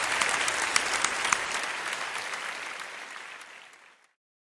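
Audience applauding, fading out and cutting off to silence about four seconds in.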